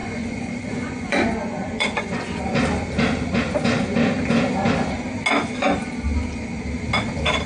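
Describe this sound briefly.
Kitchen clatter around an empty aluminium kadai heating on a gas burner: sharp metallic clinks and knocks of cookware, scattered irregularly over a steady low hum.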